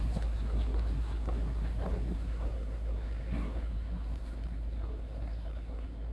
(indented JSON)
{
  "title": "Düsseldorf, Altstadt, Bolkerstrasse - düsseldorf, altstadt, bolkerstrasse",
  "date": "2009-01-12 16:24:00",
  "description": "Mittags in der Fussgängerzone der Düsseldorfer Altstadt, Baulärm, im Hintergrund eine Strassenbahn in der Kurve, Passanten\nsoundmap nrw - topographic field recordings, listen to the people",
  "latitude": "51.23",
  "longitude": "6.77",
  "altitude": "42",
  "timezone": "Europe/Berlin"
}